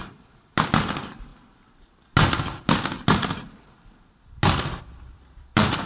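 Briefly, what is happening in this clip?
Aerial firework shells bursting, over twenty sharp bangs at irregular intervals, sometimes two or three in quick succession, each trailing off in a short echoing tail.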